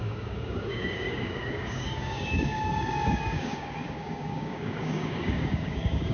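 East Midlands Railway Class 360 Desiro electric multiple unit pulling away from the platform: its traction equipment whines in several steady tones over the low rumble of the wheels, a really distinctive sound.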